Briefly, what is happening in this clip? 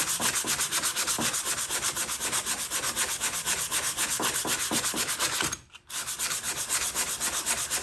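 Sandpaper rubbed by hand in fast, steady strokes during a hatchet restoration.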